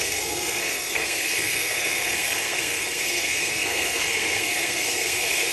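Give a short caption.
Arcair Slice exothermic cutting rod burning in an oxygen stream, a loud steady hiss as it lances through a seized steel pin in an excavator bucket.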